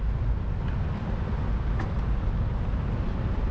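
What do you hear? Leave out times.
Steady low wind rush on the camera's microphone and tyre rumble over concrete sidewalk from a mountain bike being ridden, with a few sharp clicks.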